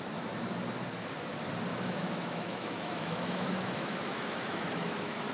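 Canal water bus passing close below: a steady rush of churning wake and a low engine hum that slowly grows louder as the boat comes nearer.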